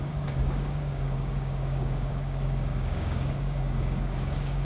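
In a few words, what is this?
bus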